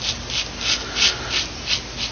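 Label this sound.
razor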